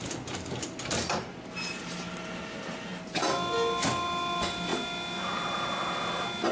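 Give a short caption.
Gerber MultiBender MR487 steel-rule processor running through its cycle.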